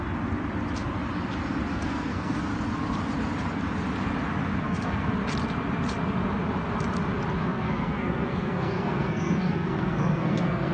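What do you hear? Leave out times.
Steady road-traffic rumble, growing gradually louder.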